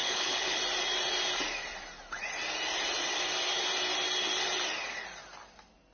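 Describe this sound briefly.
Electric hand mixer running, its twin beaters whisking egg, sugar and oil batter in a glass bowl.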